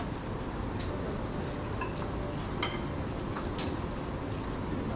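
Steady low din of a buffet dining room, with a few light metallic clinks of serving tongs against plates and boards.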